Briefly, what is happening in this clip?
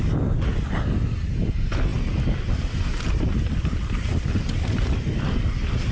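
Wind buffeting the microphone over the rumble of a mountain bike descending a dirt trail at speed: tyres rolling over dirt and gravel, with the bike rattling and knocking over bumps.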